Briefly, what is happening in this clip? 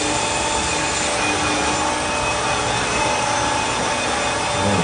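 Neakasa cordless wet-dry vacuum floor washer running in wet mode over a tile floor, its suction motor and roller giving a steady rushing hiss with a high whine.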